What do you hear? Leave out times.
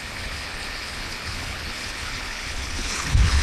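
Whitewater rushing around a kayak, heard through a helmet-mounted action camera, with wind buffeting the microphone.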